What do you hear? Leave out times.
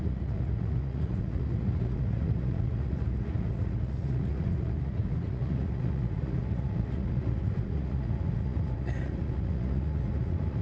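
Cabin noise of a Boeing 787-8 taxiing, heard from a seat over the wing: a steady low rumble from the Rolls-Royce Trent 1000 engines at low thrust and the rolling gear.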